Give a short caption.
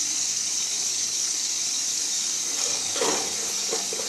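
Steady hiss of running water pouring into a shallow pool.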